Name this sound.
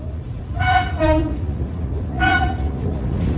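train horn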